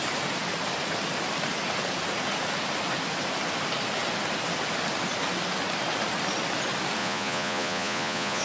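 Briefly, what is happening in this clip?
Steady rain falling, a continuous even hiss of many drops with no change in strength.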